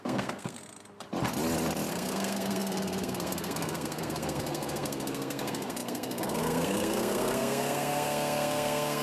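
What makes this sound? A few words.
string trimmer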